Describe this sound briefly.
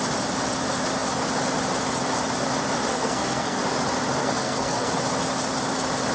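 Vintage Caterpillar D5 diesel crawler tractor running steadily as it slowly tows a Holt combine harvester. It makes an even engine drone with a constant low hum, at steady speed and load.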